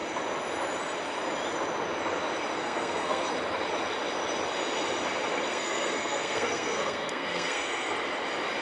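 Steady rushing outdoor background noise with no break, with faint high steady tones above it.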